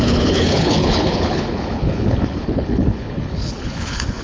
Güterzug Bahnhof Sanssouci
The sound of Germanys economic veins. Freight train... freight train.